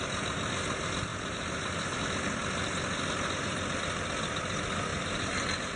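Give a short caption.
John Deere 9530T tracked tractor's 13.5-litre six-cylinder turbo diesel running steadily.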